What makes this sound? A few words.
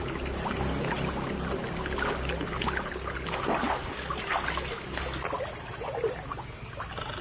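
splashing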